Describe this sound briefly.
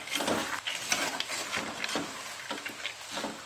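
Wooden spatula stirring sprouted moong beans into a potato-and-tomato masala in a metal pot: irregular scrapes against the pot and the clatter of the beans.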